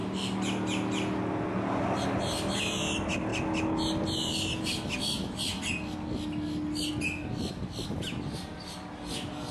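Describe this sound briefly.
Boat-tailed grackle calling.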